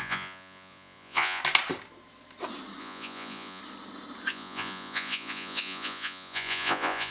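Metal spoon and spatula clinking and tapping against a steel mixing bowl and a small ceramic bowl as vanilla and thick cream are added, with a quick run of taps near the end.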